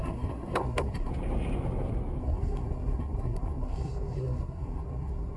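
Steady low rumble of road and engine noise from inside a moving vehicle, with two sharp clicks about half a second in.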